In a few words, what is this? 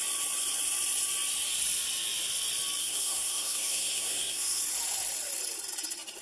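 power saw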